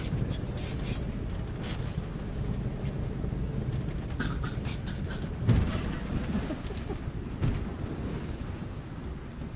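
Wind buffeting the microphone over the rush of water along the hull of a sailboat heeling under sail. A single knock about five and a half seconds in.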